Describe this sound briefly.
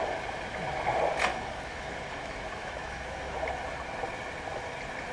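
Muffled underwater ambience heard through an action camera's waterproof housing: a steady watery hiss with soft gurgles and crackles.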